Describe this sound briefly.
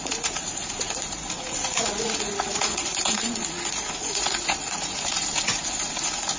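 Chicken pakoras deep-frying in a wok of hot oil: a steady sizzle with scattered sharp crackles and pops.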